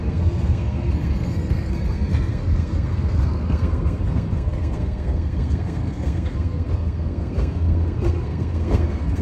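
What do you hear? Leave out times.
Freight train of tank cars rolling past close by: a steady low rumble of wheels on rails.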